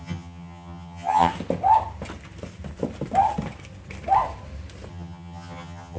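Young Cavalier King Charles Spaniel puppies play-fighting: four short, high yips in the first half, with light scuffling and knocks around them.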